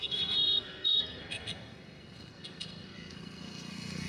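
Vehicle horns honking over the wash of wet-road traffic: a longer high-pitched honk, a short louder one about a second in, then two quick double beeps. A low engine sound swells near the end.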